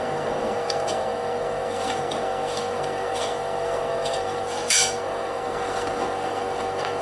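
Light handling sounds and small scattered clicks as a rubberized horsehair pad is fitted into a chair seat frame, over a steady background hum. One sharp clack about four and a half seconds in is the loudest sound.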